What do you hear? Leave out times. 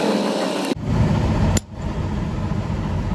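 Hand tools working on a truck differential: a wrench on the ring-gear bolts, with two sharp metal clicks. Under it is workshop noise that changes abruptly a few times.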